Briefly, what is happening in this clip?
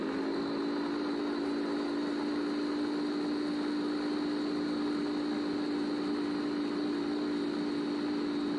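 A few clicks and knocks.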